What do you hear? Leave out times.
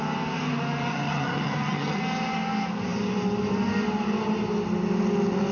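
Several mini stock race cars' four-cylinder engines running at racing speed, rising and falling in pitch as they circle.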